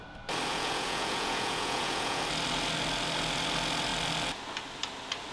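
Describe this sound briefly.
A brief swish of hair drawn through a steel-pin hackle.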